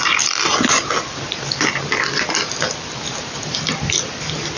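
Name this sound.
puppy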